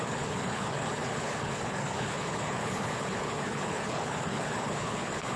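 Steady running hum of a hot tub's pump motor, with one brief sharp click near the end.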